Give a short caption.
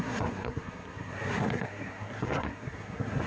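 Car driving along a road, heard from inside: steady engine and road rumble with repeated sudden thumps of wind buffeting the microphone.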